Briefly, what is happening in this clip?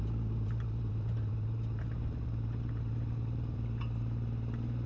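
Straight-piped Kenworth C500's diesel engine pulling a loaded trailer at low speed.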